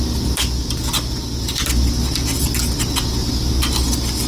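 Lip gloss tubes and their boxes being handled: a handful of sharp little clicks and taps spread over a few seconds, over a steady low hum.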